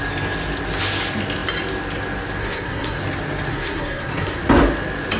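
Chicken nuggets shallow-frying in oil in a pan, a steady sizzle, with a metal utensil clicking against the pan and one sharp clank about four seconds in.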